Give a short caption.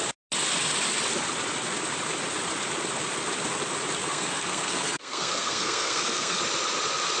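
Shallow stream water running steadily over rocks at a small waterfall, with no other distinct sounds. Its loudness jumps up and down abruptly several times.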